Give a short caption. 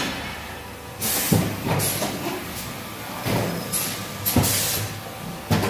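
Automatic cup filling and sealing machine running through its cycle: repeated knocks and clanks of moving parts.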